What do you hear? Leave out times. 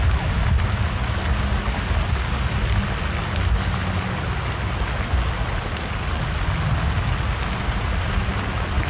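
Pond spray fountain: water jetting up and falling back onto the pond surface in a steady splashing hiss, like rain, with a low rumble underneath.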